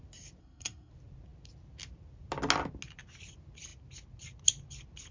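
Clear plastic cap of an Opus 88 demonstrator fountain pen being twisted by hand to unscrew its end and free the clip. It makes a run of faint, short scratchy rubbing strokes, a few a second, with one louder brief rustle about two and a half seconds in.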